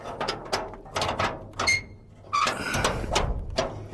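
A door or gate being unlatched and opened: a run of mechanical clicks and rattles, a short squeak about two seconds in, then a steadier rumble with more clatter.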